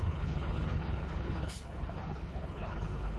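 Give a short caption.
City bus engine running while the bus drives, heard from inside the passenger cabin as a continuous low drone.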